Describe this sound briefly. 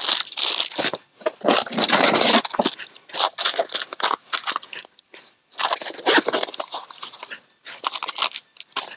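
Handling noise from unpacking small cardboard accessory boxes: boxes opened, contents taken out and set down, in irregular bursts with short pauses.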